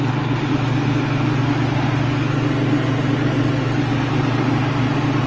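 A fan running steadily: a low hum under an even whooshing hiss.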